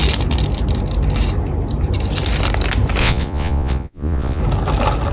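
Baking paper crinkling and rustling as food is handled on it, with a sharp crackle right at the start and a quick run of crackles around three seconds in. The sound drops out for a moment about four seconds in, then the rustling picks up again more softly.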